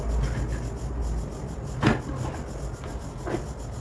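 Hands working electrical wire and a wire stripper on a wooden workbench: quiet rubbing, with a short sharp scrape about two seconds in and a smaller one near the end.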